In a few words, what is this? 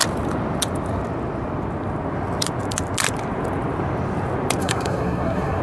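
crab shell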